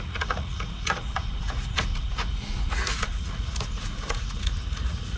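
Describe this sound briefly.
Screwdriver loosening a worm-gear hose clamp on the air intake tube: irregular light clicks and ticks of metal on metal, over a low steady hum.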